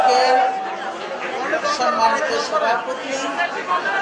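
Speech into microphones in a large hall, with a steady high tone that stops about a second in.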